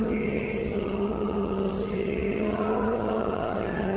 Gyumri, Arménie - Holy mysteries (sacraments)
Orthodox Deacon and Priest sing during the first part of the church service : preparing the sacraments. Everyone is moving into the church, so people make a lot of noise.
Gyumri, Armenia, 9 September, ~09:00